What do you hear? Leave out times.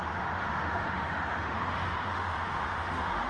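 Steady rushing outdoor background noise.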